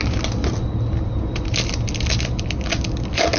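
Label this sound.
card pack wrapper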